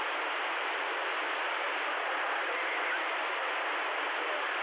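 Steady static hiss from a Stryker CB radio's speaker, open band noise on the 11-meter band with no station transmitting, cut to a narrow radio-voice pitch range.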